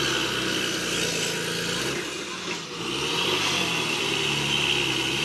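Heavy diesel engine revving up and falling back again and again, its pitch rising and dropping every couple of seconds, as it strains to free a loaded truck stuck in mud.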